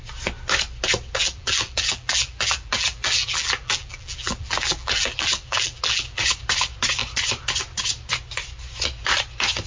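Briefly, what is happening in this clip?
Ceccoli Tarot deck being shuffled by hand.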